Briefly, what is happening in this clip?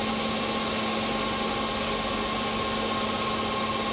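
CNC machine running: a steady mechanical hum with several constant tones over an even noise, the low tone the strongest.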